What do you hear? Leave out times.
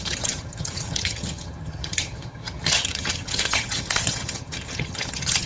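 Plastic courier mailer crinkling and tearing as it is ripped open and pulled off a cardboard box: an irregular run of rustles with a few sharper, louder crackles.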